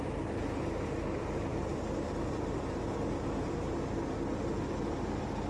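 Samrat threshing machine running steadily at speed, threshing harvested crop as it is tipped into the hopper by the tubful: a loud, even mechanical drone.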